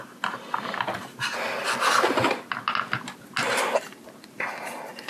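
Hands handling a small plastic prize figure on its plastic base: faint taps, clicks and scraping of plastic on plastic, with a cluster of sharper clicks a little past halfway.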